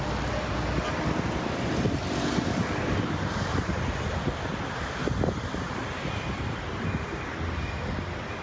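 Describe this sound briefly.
Road traffic: cars passing on a city street, a continuous hum of engines and tyres that swells and eases as vehicles go by.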